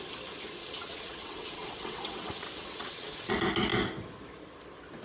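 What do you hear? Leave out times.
Kitchen sounds.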